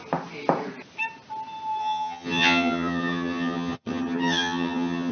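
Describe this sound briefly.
Domestic cat meowing several times in separate calls, some falling and some rising in pitch.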